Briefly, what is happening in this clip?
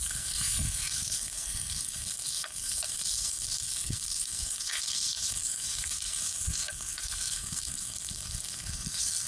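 Sucuk sausage slices and eggs sizzling in a wide steel saç pan over a wood fire, with a steady hiss and frequent sharp spattering pops.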